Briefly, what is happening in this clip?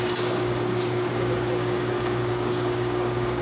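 A Tajima TMFX-C1202 two-head embroidery machine hums with a few clicks.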